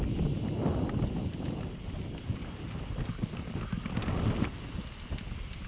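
A mountain bike riding a dirt trail: wind buffets the action-camera microphone over a rumble of tyres on dirt, with frequent knocks and clatters from the bike over rough ground. It eases slightly near the end.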